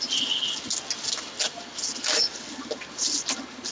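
Packing material crinkling and rustling as hands dig through a small cardboard box, in irregular crackly bursts, the loudest about two seconds in.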